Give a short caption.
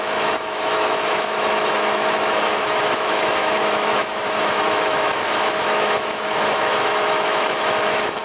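350 cubic-inch V8 MerCruiser boat engine running under way over the rush of the churning wake.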